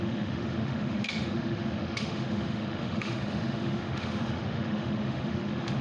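Metal spatula scraping and tossing stir-fry in a steel wok: four short strokes about a second apart, over a steady low hum.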